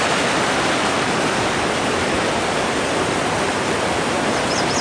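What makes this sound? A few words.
river rapids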